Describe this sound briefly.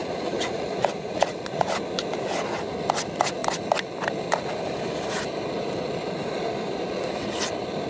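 Light scraping and clicking of utensils and food against a metal camping pot, in scattered clusters through the first two-thirds, over a steady rushing background noise.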